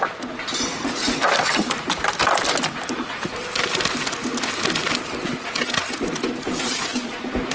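Whole onions, then tomatoes, tipped out of a stainless-steel pot and tumbling onto banana leaves on the ground: a run of irregular knocks, thuds and taps, the loudest about a second and a half and two and a half seconds in.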